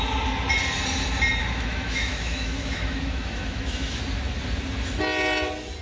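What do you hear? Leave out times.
Norfolk Southern manifest freight train sounding its horn in long blasts, three in all.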